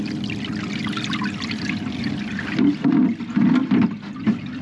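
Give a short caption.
Water trickling and sloshing in a bait cooler as a hand stirs through it after live baitfish, with small handling clicks throughout.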